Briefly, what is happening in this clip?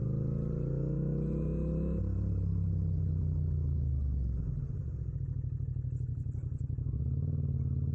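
Yamaha MT-07's 689 cc parallel-twin engine and exhaust under way, heard raw without wind noise. Its pitch climbs as it accelerates and drops back several times.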